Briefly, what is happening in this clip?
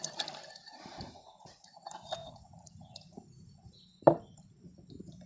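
Liquid splashing and dripping as a pleated engine oil filter element is pulled from its metal canister and rinsed in a shallow metal basin.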